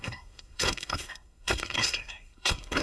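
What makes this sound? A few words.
metal bar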